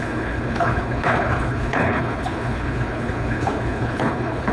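Kitchen knife cutting a red bell pepper on a plastic cutting board: several irregular knocks of the blade on the board, the loudest about a second and a half and one and a half seconds in, over a steady low hum.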